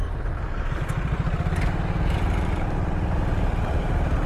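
Motorcycle engine running steadily under way, with heavy wind rumble on a helmet-mounted action camera's microphone.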